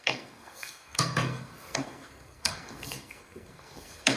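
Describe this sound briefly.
Scattered soft clicks and taps of people eating at a table: spoons and fingers against plates and bowls, about eight irregular ticks.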